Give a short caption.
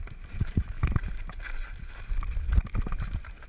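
Mountain bike riding downhill over a rough, stony trail: a steady rumble of wind on the microphone with frequent rattles and knocks as the bike and its tyres hit rocks.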